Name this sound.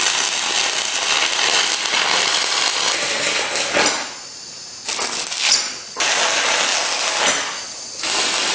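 arc welder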